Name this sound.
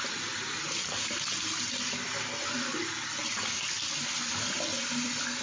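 tap water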